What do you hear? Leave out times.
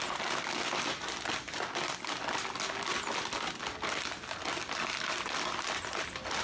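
Plastic bag of deviled egg filling being squeezed and kneaded by hand to mix it. The bag crinkles and crackles continuously throughout.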